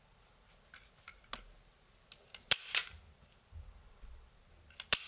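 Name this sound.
staple gun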